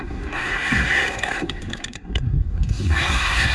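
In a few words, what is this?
fishing reel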